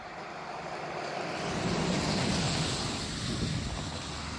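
A car driving past on a wet, slushy road. Tyre hiss and engine noise swell, peak about halfway through, then fade away.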